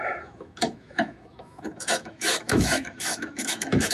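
Ratchet wrench working a bolt under a car: a run of irregular clicks and rattles, with two louder knocks, one about three seconds in and one near the end.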